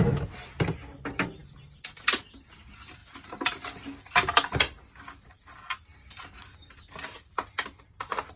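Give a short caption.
Metal clatter from handling an RV power converter and its sheet-metal housing: scattered clicks, knocks and rattles as the unit and a metal panel are pulled out and moved.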